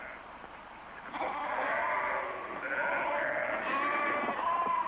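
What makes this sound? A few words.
sheep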